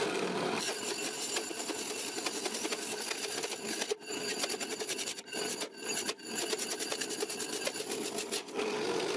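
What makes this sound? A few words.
drill press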